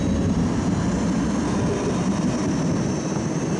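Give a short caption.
Siemens Combino tram running on its rails, heard from inside the car: a steady rumble with a thin, high wheel squeal at times.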